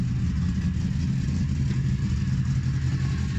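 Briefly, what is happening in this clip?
The freshly built BMW M60B44 hybrid V8 is cranked on the starter for its first start.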